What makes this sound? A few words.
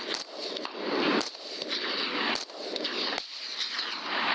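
rifle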